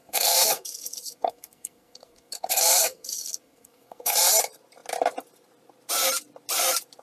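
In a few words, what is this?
cordless drill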